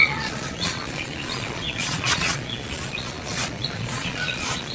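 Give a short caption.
Birds calling.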